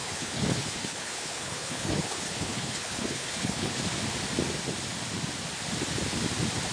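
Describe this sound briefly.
Waterfall falling down a steep rock face onto boulders: a loud, steady rush of water with uneven low surges.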